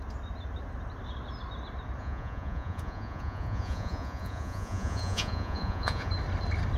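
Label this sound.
wind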